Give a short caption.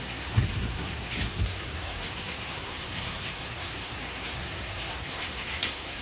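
Heavy rain falling in a steady hiss.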